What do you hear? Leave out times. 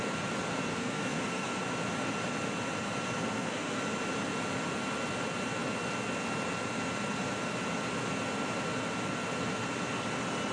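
Cabin noise inside an MD-80 (Super 80) airliner on approach: a steady roar of airflow and the rear-mounted Pratt & Whitney JT8D turbofans.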